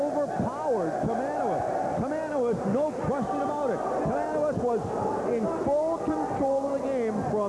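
Many voices talking and calling out at once, overlapping with no single clear speaker: players and spectators in a school gymnasium at the final handshake line.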